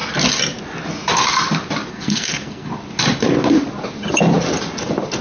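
Metal spoon clinking and scraping against a ceramic bowl in short irregular strokes while stirring wet dog food and gravy into dry kibble.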